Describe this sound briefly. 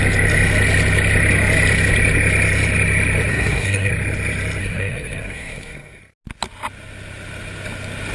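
Sea kayak out on the water: paddling and water noise with a steady low hum, in three stretches.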